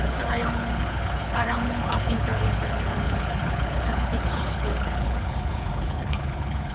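A woman talking quietly over a steady low mechanical hum, like an engine idling, with a couple of faint clicks.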